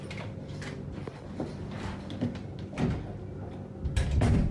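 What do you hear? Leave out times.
A few light clicks and knocks.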